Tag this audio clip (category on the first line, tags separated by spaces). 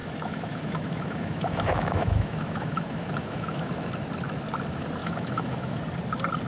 Soundscapes > Nature
sound wetland ambient ambiance chile